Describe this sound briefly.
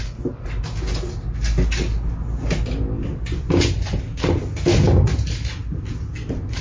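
A 15-year-old Shiba Inu moving about on a tiled floor: scattered clicks and scrapes of its claws and trailing leash.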